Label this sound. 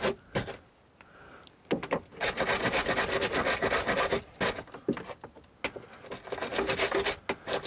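wire brush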